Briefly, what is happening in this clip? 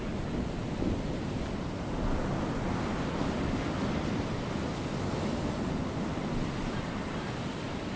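Sea waves breaking on a shingle beach, with wind buffeting the microphone.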